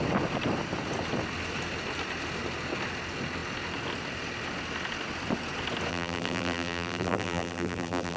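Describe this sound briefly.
Bus driving along a road, heard from inside the cabin.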